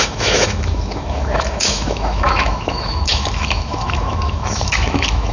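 Close-miked eating: a person chewing a mouthful of instant noodles with egg and sardine, with wet mouth noises and a few sharp clicks, the loudest about one and a half seconds in.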